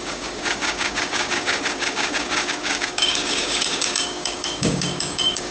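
Fine-mesh metal sieve shaken and tapped to sift flour and cocoa powder into a glass bowl: soft quick ticks, about six a second, then from about two and a half seconds in sharper ringing taps of the metal sieve, about a dozen. There is a dull knock about four and a half seconds in.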